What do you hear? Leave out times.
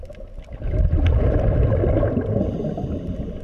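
Scuba diver breathing through a regulator underwater: a short hiss on each inhale.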